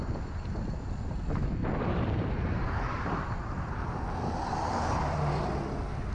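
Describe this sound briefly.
Wind rumble on the microphone of a moving bike, with road traffic passing close by in the next lane.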